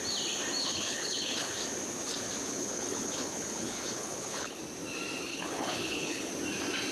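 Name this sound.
insect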